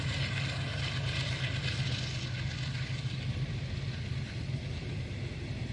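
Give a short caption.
Class 34 diesel-electric locomotive hauling a passenger train approaches and passes.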